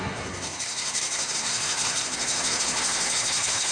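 Small brassica microgreen seeds rattling inside a plastic shaker as it is gently shaken to broadcast them over a seeding tray, a fast, even, scratchy rattle.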